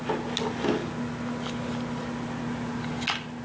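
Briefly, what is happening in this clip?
Handling noise from a jump starter's battery clamps, cables and soft storage case.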